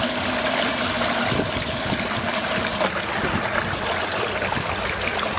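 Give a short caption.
Water swirling and draining down the open hole of a whirlpool vortex: a steady rush of water, with a faint steady hum underneath.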